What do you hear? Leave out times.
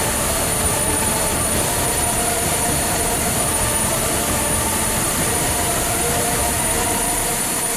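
Helicopter turbine engine and rotor running: a steady, dense rushing noise with a thin high-pitched whine held throughout.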